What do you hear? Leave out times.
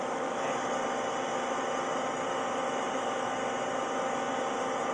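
Hwacheon Hi-Tech 200A CNC lathe running through a turning cut, the spindle turning the part in the chuck against the turret tool. It makes a steady machine hum with several held tones, even and unchanging.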